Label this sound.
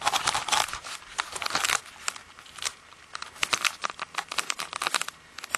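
handling noise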